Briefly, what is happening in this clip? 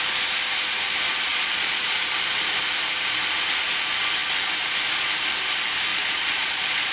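Power drill running at full speed, driving a washing-machine motor rebuilt with neodymium magnets as a generator.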